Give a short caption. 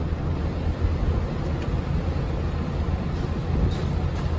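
Steady low background hum with scattered light clicks and taps from hands routing a clutch line among the hoses and wiring of a car's engine bay.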